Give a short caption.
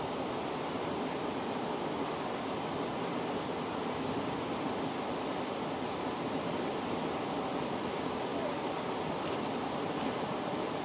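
Steady rush of a whitewater river rapid, water churning over rocks.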